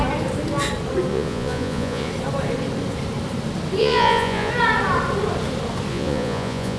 Universitätsring, Halle (Saale), Germany - 0x7f
Recorded from my window with a Zoom H2n.
I am trying to work. A child's birthday is held in the yard. City noises all around